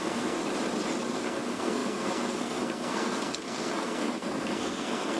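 Steady rumbling background noise with no speech, most of it low in pitch.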